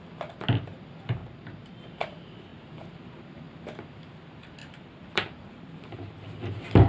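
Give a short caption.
Scattered plastic clicks and knocks as the green plastic cap of a Bosch hand blender is handled and fitted onto its motor housing.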